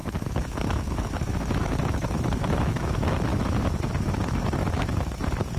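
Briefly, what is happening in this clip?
Wind buffeting the microphone of a car moving at highway speed, over road rumble and the engine of the custom 1100cc single-cylinder turbo diesel motorcycle riding alongside.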